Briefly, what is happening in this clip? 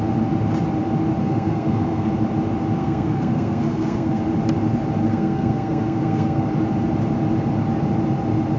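Steady cabin noise of a Boeing 777-300ER climbing out, heard from a window seat beside its GE90 engine: a broad, even rush of engine and airflow with a constant low hum and a fainter higher tone held throughout.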